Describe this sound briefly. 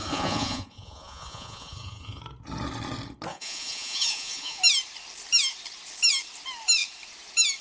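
Several different animal recordings cut one after another.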